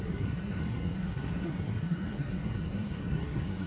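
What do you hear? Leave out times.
Steady cabin roar of a Boeing 737-800 on approach, heard from a window seat over the wing: the CFM56-7B turbofans and airflow make a dense low rumble, with a few faint, steady whining tones above it.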